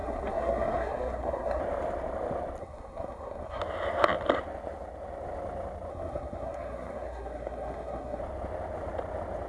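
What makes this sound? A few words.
truck engine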